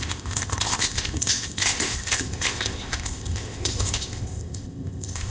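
Foil Pokémon booster pack crinkling and crackling in the hands as it is drawn out of its cardboard booster box, with irregular clicks and light taps, easing off briefly shortly before the end.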